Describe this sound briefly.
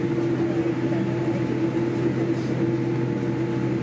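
Steady cabin hum of a Boeing 787-8 taxiing, with several constant low tones running through it.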